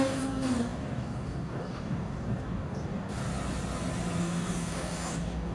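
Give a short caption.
NJ Transit multilevel passenger coaches rolling along the platform track with a steady rumble and hum of wheels on rail.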